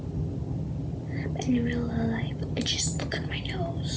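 A girl whispering quietly to herself, with a short hummed "mm" about halfway through and a few soft whispered sounds near the end.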